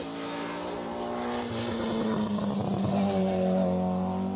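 Rally car passing close at speed on a gravel stage, its engine at high revs. The pitch dips slightly near the start, then climbs about three seconds in and holds steady as the car goes by.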